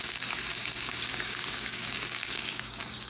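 Tofu and deer meat sizzling in hot oil in a pan: a steady hiss dotted with small crackles, easing slightly near the end.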